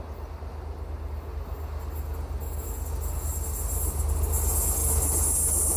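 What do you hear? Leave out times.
V/Line diesel locomotive approaching with its passenger carriages, a low engine drone growing steadily louder.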